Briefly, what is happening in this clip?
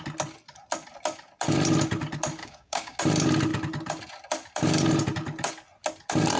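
Solo 60135 92cc two-stroke chainsaw being pull-started cold on full choke.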